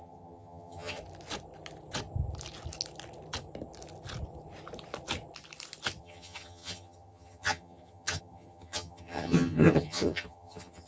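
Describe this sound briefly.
Glossy slime being stretched, squeezed and kneaded by hand, giving irregular sharp clicks and pops of trapped air with wet squelches.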